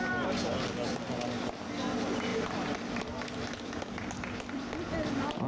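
Scattered clapping from a small outdoor crowd, irregular claps rather than a dense roar of applause, with people talking in the background.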